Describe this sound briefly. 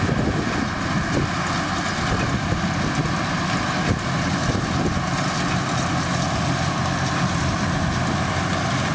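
Fendt 942 Vario tractor's six-cylinder diesel engine running steadily under load while it tows a Massey Ferguson 2290 large square baler, with the baler's mechanism working.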